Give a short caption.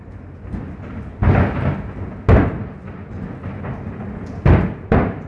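Aerial firework shells bursting.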